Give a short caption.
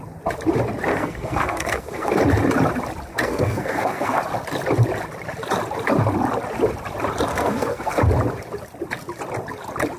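Sea water lapping and slapping against the hull of a small outrigger boat in uneven surges, with occasional knocks on the boat.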